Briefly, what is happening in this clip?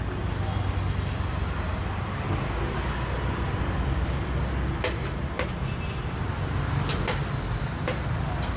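Xiangqi pieces clacking down on a bamboo board, along with chess clock presses, during fast play.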